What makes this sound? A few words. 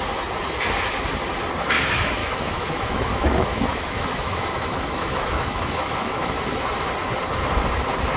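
bus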